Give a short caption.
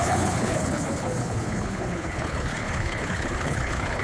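Caterpillar diesel engine of a 1999 Sterling dump truck running.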